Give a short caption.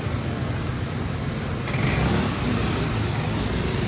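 Steady hum of road traffic in a town street.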